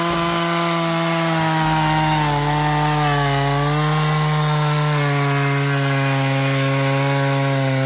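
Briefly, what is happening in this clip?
Chainsaw cutting rounds off a log.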